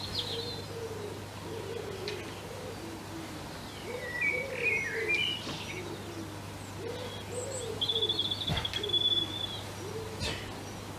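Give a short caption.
Pigeons cooing over and over in a low, rolling rhythm.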